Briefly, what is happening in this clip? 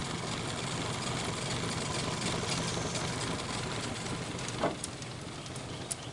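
Small outboard motor running steadily on an aluminium jon boat, a low even drone.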